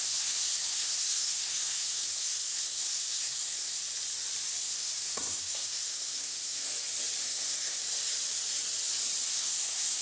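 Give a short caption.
Ground onion-tomato-ginger paste sizzling steadily as it fries in hot oil in a kadai, stirred with a spatula.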